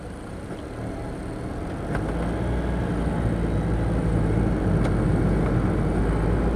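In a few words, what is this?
car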